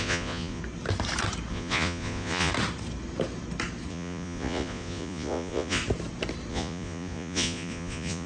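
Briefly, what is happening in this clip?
Paper and card packaging handled by hand: irregular rustles, taps and sharp clicks as the instruction leaflet and card inserts of the watch box are moved and set down.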